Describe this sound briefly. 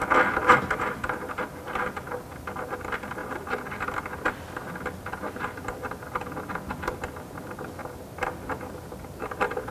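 Hands working at a ceramic wash basin and its pedestal: irregular scraping and rubbing in two spells.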